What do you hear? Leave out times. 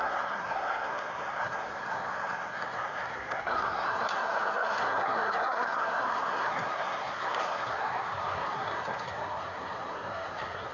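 H0-scale model trains running on the layout's track: a steady whirring of motors and wheels on the rails.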